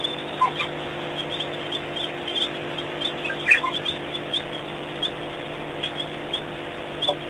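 African wild dogs' faint, scattered high-pitched twittering squeaks, the loudest about three and a half seconds in, over a steady low hum.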